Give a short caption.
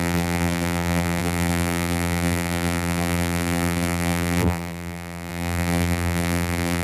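Steady rush of whitewater from a rocky stream's rapids.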